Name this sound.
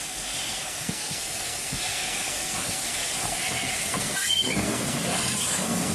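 steam locomotive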